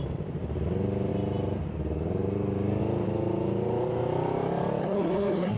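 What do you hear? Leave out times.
Yamaha MT25's 250 cc parallel-twin engine accelerating through slow city traffic, its revs rising in repeated pulls and dropping back at each gear change or roll-off, several times over, with a steady low rumble beneath.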